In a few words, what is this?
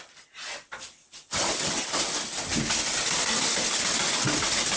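rustling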